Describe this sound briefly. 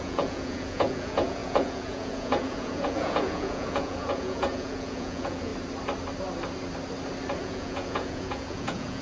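Scattered sharp clacks of hockey sticks and pucks in an ice rink.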